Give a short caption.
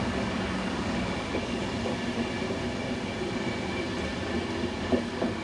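Class 57 diesel locomotive passing at the head of a hauled Pendolino.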